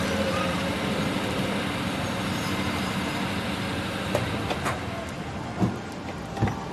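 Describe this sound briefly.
A car running: steady engine and road noise.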